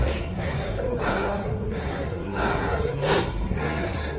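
A woman breathing hard in quick, repeated breaths, out of breath from exercise.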